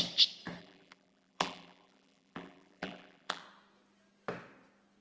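Percussive beat made with hands and shoes: sharp slaps and taps, each dying away quickly. There is a quick run of three loud hits near the start, then single hits spaced about half a second to a second apart.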